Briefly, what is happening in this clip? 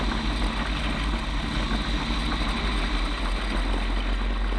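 Bensen B-7M gyrocopter in flight, its engine and propeller running steadily, with wind buffeting the onboard microphone.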